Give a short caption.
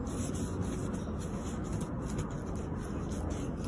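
A brush dabbing resin into fiberglass mat: soft, repeated scratching strokes of the bristles on the wet glass fibres.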